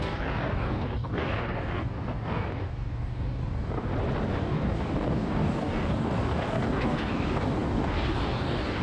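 Motorcycle on the move: wind buffeting the microphone over the engine's steady low running.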